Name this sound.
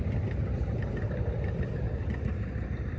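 train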